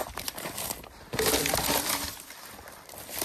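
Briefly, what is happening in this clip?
Dry twigs and brush crackling and crunching as a felled log is rolled downhill over forest debris, with footsteps through the brush.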